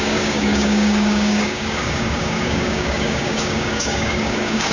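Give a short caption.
Electric upsetting machine humming steadily while its current heats an engine valve stem red-hot, with dense workshop noise underneath.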